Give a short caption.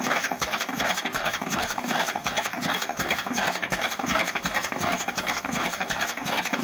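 Vintage single-cylinder stationary engine running steadily, an even, rapid mechanical beat that does not pause.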